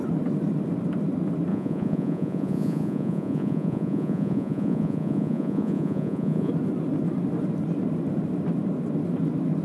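Jet airliner's engines and airflow heard from inside the passenger cabin during the climb after takeoff: a steady, even low rumble.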